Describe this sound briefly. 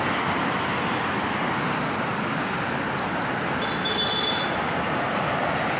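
Steady city street traffic noise from passing motorbikes and cars.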